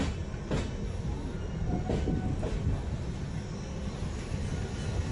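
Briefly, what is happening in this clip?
LHB passenger train coach rolling along the track, a steady rumble with a few sharp clicks from the wheels crossing rail joints.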